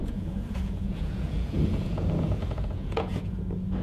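Handling noise as a tablet is tilted in the plastic grip mounts on a speaker dock's ball-joint arm: faint rubbing over a low steady hum, with one sharp click about three seconds in.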